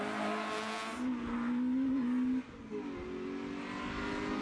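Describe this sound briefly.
Citroen Saxo rally car's engine revving hard and dropping back again and again as it accelerates and brakes through a tight course, with tyres squealing in the turns.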